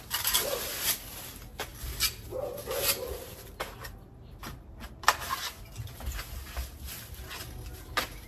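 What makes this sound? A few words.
rake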